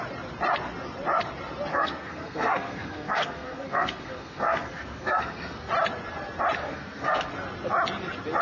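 A working dog doing schutzhund protection work, barking in a steady, even rhythm of single barks, about three every two seconds.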